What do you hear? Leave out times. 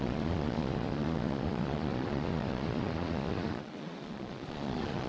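Loud ocean surf.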